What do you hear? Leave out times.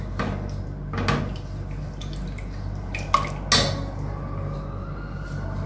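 Silicone spatula stirring and scraping thick white sauce in a stainless steel saucepan, with wet squelching and several sharp knocks of the spatula against the pan. A steady low hum runs underneath.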